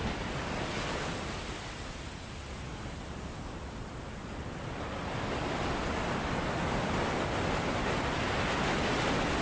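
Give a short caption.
Ocean surf.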